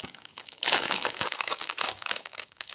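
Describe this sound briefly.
A foil trading-card pack being torn open by hand.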